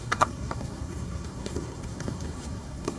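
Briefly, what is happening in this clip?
Small plastic clicks, taps and rattles from handling a mobile phone charger's plastic case and circuit board as they are fitted and pressed together.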